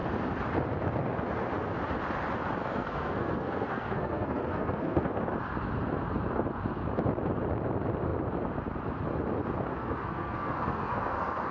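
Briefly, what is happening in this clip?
Steady wind rushing over a bike-mounted camera's microphone while cycling, mixed with road noise.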